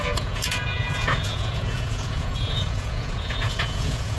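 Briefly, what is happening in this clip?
A few sharp snaps of rubber bands being stretched and released around an iPhone to clamp its new back glass.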